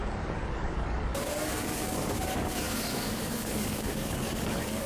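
Continuous city street and traffic noise, a loud steady rumble and hiss. The sound changes abruptly about a second in, where the recording is spliced, and faint short sliding tones run through the rest.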